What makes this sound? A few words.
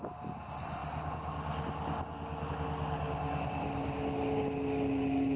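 diesel locomotive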